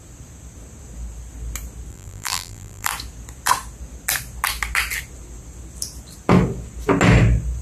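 Clear slime in a glass ashtray poked and pressed with fingertips, giving a string of sharp clicking pops about every half second, starting about one and a half seconds in. Near the end the slime is pulled out of the dish with a longer, louder sticky squelch.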